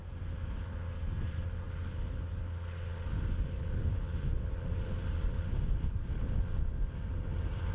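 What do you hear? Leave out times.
John Deere 7820 tractor's six-cylinder diesel running steadily under heavy load while pulling an eight-furrow reversible plough through the soil.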